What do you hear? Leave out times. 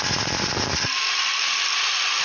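Angle grinder with an abrasive cut-off disc cutting into the copper windings of a tile-cutter armature: a loud, steady grinding noise over the motor's high whine.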